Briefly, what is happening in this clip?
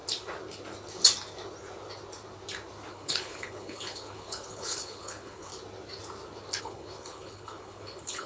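Wet eating sounds of two people eating rice and curry by hand: scattered lip smacks and mouth clicks.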